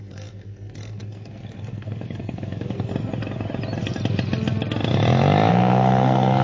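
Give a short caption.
Petrol engine of a 4-metre radio-controlled Cessna model aircraft.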